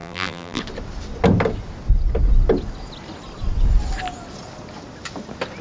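A string of sharp clicks and knocks with two heavy low thumps, the loudest about two seconds in and near four seconds in.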